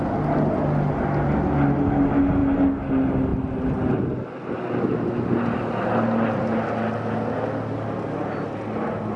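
Twin-engine propeller plane flying low overhead with its landing gear down on approach, its engine and propeller drone dropping to a lower pitch about halfway through as it passes. The sound changes abruptly shortly before the end.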